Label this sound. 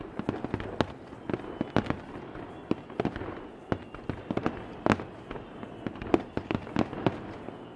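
fireworks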